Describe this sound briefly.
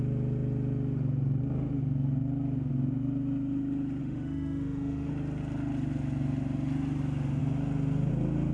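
2005 Kawasaki Brute Force 750's V-twin engine with a Muzzy aftermarket exhaust, running hard and steady as the lifted quad wades through deep mud on 30-inch Silverback tires.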